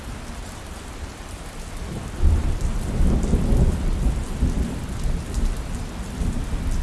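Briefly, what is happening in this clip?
Thunderstorm: steady heavy rain with rolling thunder.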